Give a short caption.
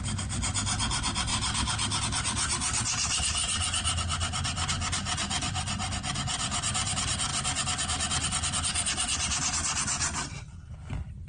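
A KME guided-rod sharpener's hone is stroked rapidly back and forth along the steel edge of a clamped folding knife, making a continuous gritty scraping.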